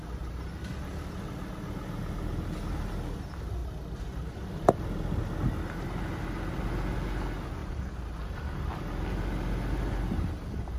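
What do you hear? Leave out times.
Car driving on a rough, wet dirt road, heard from inside the cabin: a steady low rumble of engine and tyres that swells and eases.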